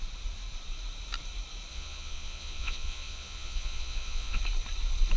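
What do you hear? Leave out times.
Handling noise on a moving camera.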